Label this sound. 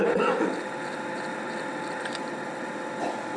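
room tone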